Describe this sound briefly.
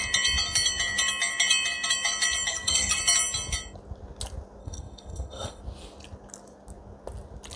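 Eating sounds: a fork clicking on a glass plate, and biting and chewing.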